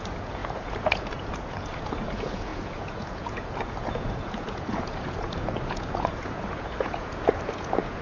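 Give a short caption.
Calm sea lapping gently on a gravelly beach: a steady, soft wash of small waves with many small splashes and ticks scattered through it.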